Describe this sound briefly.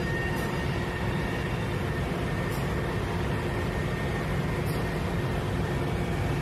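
Robotic CNC trim router running, its spindle bit cutting a composite part.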